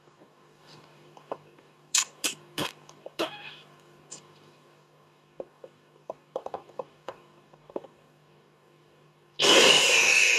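Scattered sharp clicks from working a computer's mouse and keyboard over a low steady hum. About nine and a half seconds in comes a loud rushing burst of noise lasting about a second and a half, the loudest thing here, followed by a quick run of about six clicks.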